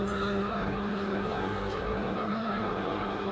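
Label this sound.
awning motor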